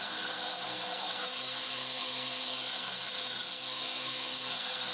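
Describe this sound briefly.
Belt grinder running with a pattern-welded steel knife blank pressed against its abrasive belt, a steady grinding as the forge scale is rough-ground off the blade.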